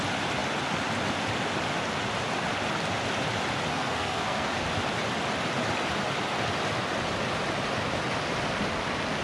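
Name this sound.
stream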